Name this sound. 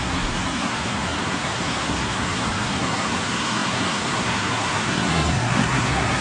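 stream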